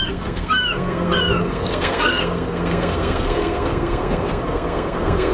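Boat's washdown pump spraying water through a coiled hose and nozzle, a steady rush with a low hum under it that stops near the end. A bird gives four short falling chirps in the first two and a half seconds.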